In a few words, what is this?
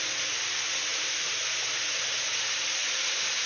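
model train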